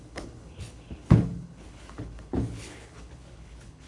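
Handling noise from sneakers being moved about on a cardboard shoebox: a few light taps, a sharp thump about one and a half seconds in, and a smaller thump a little later.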